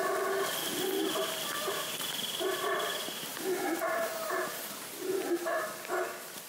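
Guatemalan black howler monkey roaring in a series of low, rough calls, about one a second, growing fainter toward the end.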